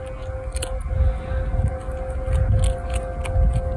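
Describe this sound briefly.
Calico cat crunching dry kibble: irregular crisp crunches, over a faint steady hum and low rumbling.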